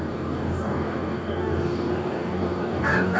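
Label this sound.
rooster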